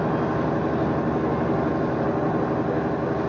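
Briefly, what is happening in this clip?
Heavy engine of an American Hoist derrick crane running steadily during a heavy lift, a constant drone with several held tones over a low rumble.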